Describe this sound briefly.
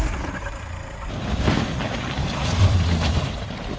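Mahindra Thar's engine pulling at low speed as it crawls over loose rocks, swelling and easing several times, with a few short knocks of stones under the tyres.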